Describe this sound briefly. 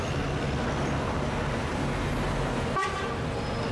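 Busy city road traffic: double-decker buses and cars running past.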